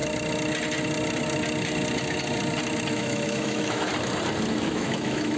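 Opel Z13DT 1.3 four-cylinder common-rail turbodiesel idling steadily with the bonnet open, with the usual even diesel clatter.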